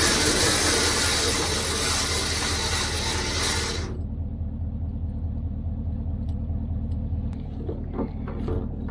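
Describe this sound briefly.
Electric trailer winch running in pulls as it drags a non-running truck up onto a car trailer.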